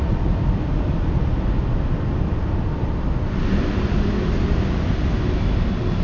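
Steady outdoor background noise: a low rumble with a hiss over it, the hiss growing a little about three seconds in, cutting off suddenly near the end.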